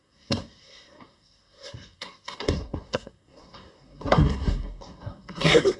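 Interior wooden door being worked open: a series of sharp clicks from its metal lever handle and latch, with two louder knocks and scrapes near the end as the door moves.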